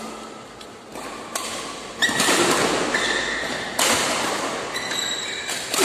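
Badminton rackets striking a shuttlecock in a doubles rally: several sharp hits a second or two apart, each ringing on in the echo of a large hall.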